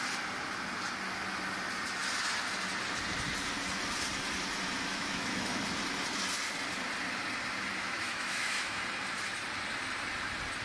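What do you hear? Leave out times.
Peanut frying line machinery running: mesh belt conveyors and a vibrating screen shaking fried peanuts give a steady mechanical noise.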